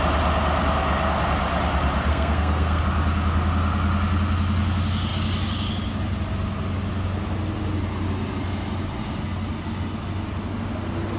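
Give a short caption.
Diesel engine of a CrossCountry HST Class 43 power car running with a deep steady drone as the power car goes past close by and draws away.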